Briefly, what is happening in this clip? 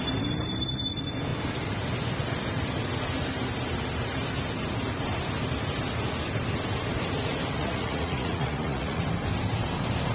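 Several motorcycle and scooter engines running as a group rides slowly together, a loud steady mix of engine noise and road noise.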